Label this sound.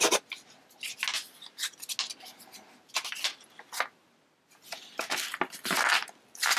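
pencil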